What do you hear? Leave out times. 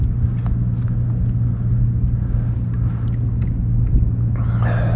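Small splashes and water drips as a northern pike is held by the tail in the water beside a kayak to revive it, over a steady low hum.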